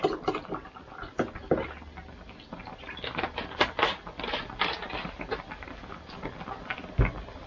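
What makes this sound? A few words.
soda bottle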